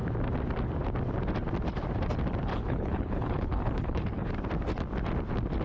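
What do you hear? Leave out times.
Heavy wind buffeting on the microphone in the open-top 2019 Mazda Miata MX-5 at track speed, with the car's engine running underneath.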